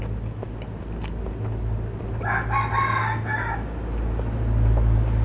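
A rooster crowing once, a single call of a little over a second about halfway through, over a low steady hum.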